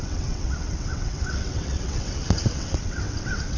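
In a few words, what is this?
bird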